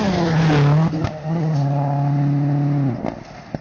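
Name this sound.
rally car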